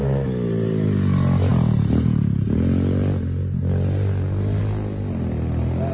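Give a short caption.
Dirt bike engine revving, its pitch rising and falling again and again as the rider works the throttle.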